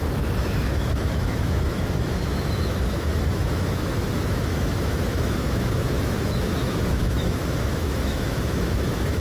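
Steady, even rush of waterfalls pouring into a pool.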